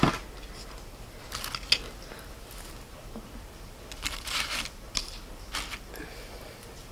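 Light tabletop handling sounds as dishes and containers are moved about: scattered small clicks and taps, with a longer rustle about four and a half seconds in.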